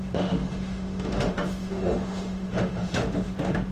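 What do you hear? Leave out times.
Large steel scissors snipping through a paper pattern, a run of irregular crisp cuts with the paper rustling between them.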